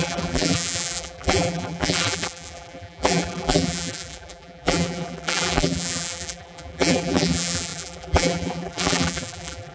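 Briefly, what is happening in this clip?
A multi-shot aerial firework cake firing a long string of shots, each a sharp bang trailed by a short hiss.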